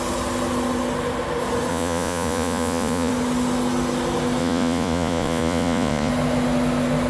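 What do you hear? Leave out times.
LNER Class 91 electric locomotive standing with its on-board equipment running: a steady, loud hum made of several held tones.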